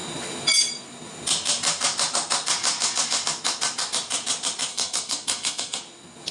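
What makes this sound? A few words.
ratchet wrench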